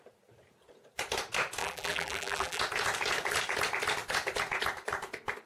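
Small audience applauding: a sudden start of clapping about a second in, steady until it dies away just before the end.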